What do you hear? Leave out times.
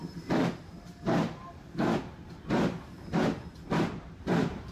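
Wind buffeting the microphone over the rumble of a moving train.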